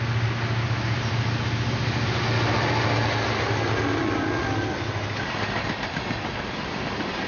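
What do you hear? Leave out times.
Norfolk Southern diesel locomotive sounding three long horn blasts.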